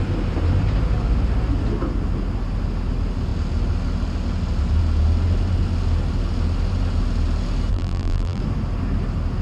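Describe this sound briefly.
Diesel engine of a Junttan PM23 tracked pile driver running with a steady low rumble close by.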